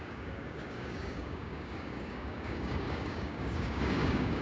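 R160A subway train approaching on elevated track, its rumble growing steadily louder and stepping up about four seconds in.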